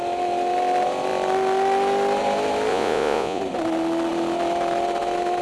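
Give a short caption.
Ford 289 Windsor V8 of a 1964 Mustang race car at racing speed, heard from inside the cabin.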